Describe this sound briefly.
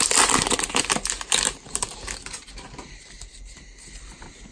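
The wrapper of a 2019 Topps Series 2 baseball card pack being torn open and crinkled.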